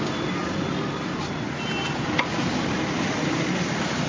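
Steady low rumble of background noise, with faint voices mixed in.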